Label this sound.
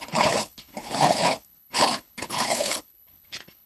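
scraping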